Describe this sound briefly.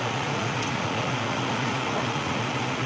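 Hitachi ZAXIS hydraulic excavator's diesel engine running with a steady hum and a thin whine, while it digs and loads earth. A few sharp knocks stand out.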